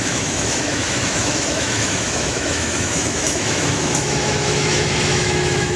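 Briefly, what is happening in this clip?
Freight train hopper cars rolling past with a steady wheel rumble and clickety-clack over the rail joints.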